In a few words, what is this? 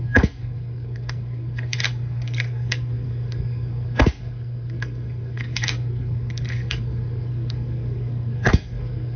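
air rifle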